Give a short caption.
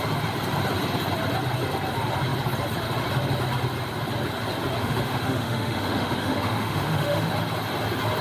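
John Deere combine harvester's engine and threshing machinery running steadily as it harvests paddy.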